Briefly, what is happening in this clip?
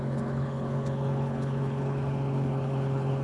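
A 75-horsepower outboard motor running steadily under way, pushing a small boat across a river, with a steady low hum.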